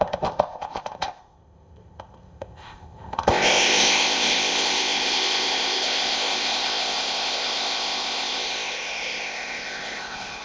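A few light clicks as the blender jar and lid are handled. Then a countertop blender starts abruptly and runs steadily, blending raw eggs and spinach. Its whine falls in pitch and it grows quieter as the motor winds down near the end.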